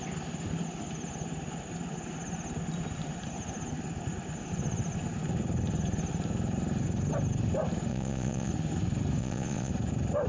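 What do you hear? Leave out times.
Spinning rod and reel being handled.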